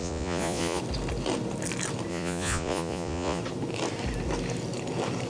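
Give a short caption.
A bite into crispy fried chicken.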